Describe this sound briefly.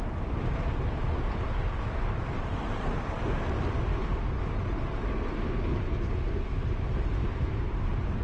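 Steady riding noise of a bicycle on an asphalt bike lane: wind rushing over the camera microphone and tyres rolling, with a faint steady hum.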